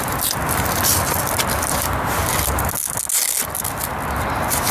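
Hook-and-loop (Velcro) strap on a bike rack's frame arm being pulled and pressed shut, heard as several short crackling rips, the loudest about three seconds in.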